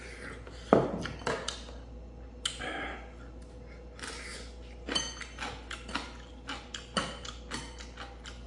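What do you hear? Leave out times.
A person eating ramen: chewing, with many short clicks of utensils against the bowl scattered throughout.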